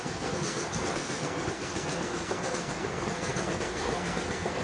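Steady din of a crowded street procession: many people and the running engines of motorcycles and small trucks moving slowly through the street, with no clear rhythm.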